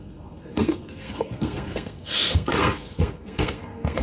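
Pocket knife cutting the tape on a cardboard box, with a short scraping rasp. Several sharp knocks and taps come from handling the box, the loudest a little under three seconds in.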